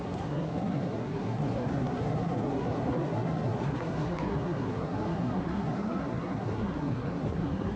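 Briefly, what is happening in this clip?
Steady engine and tyre noise of a car driving, heard from inside the cabin.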